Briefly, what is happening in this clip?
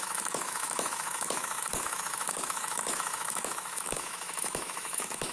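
Miniature M19 vertical four-stroke hit-and-miss engine running slowly with a flying ball governor.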